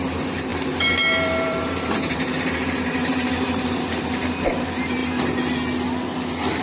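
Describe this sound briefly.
Diesel engine of a Doosan 140W wheeled excavator running steadily while it digs.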